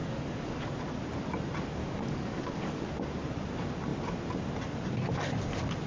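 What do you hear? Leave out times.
Light scattered ticks and scratches of a swab being rubbed over a circuit board to clean the solder pads.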